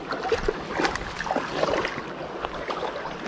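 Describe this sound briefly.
A hooked smallmouth bass splashing in shallow creek water while it is played in, with irregular small splashes over the flow of the creek.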